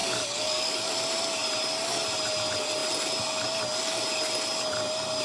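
Electric hand mixer running at one steady speed, its beaters mixing an egg into creamed butter and sugar: a constant motor whine over a hiss.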